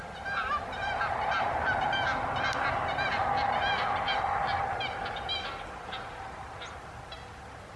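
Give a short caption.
Canada geese honking.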